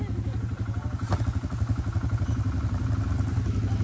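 ATV engine running under way, a steady low, rapid throb, with one sharp knock about a second in.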